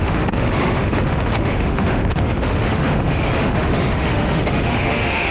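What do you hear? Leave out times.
Strong gusty wind buffeting an outdoor camera microphone: a steady loud rushing and rumbling.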